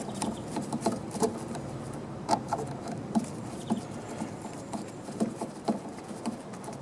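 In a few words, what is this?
screwdriver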